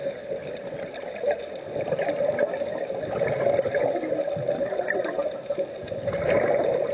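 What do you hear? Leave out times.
Scuba diver breathing through a regulator, heard underwater.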